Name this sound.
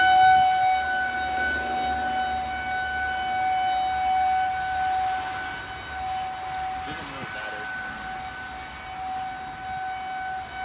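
warning siren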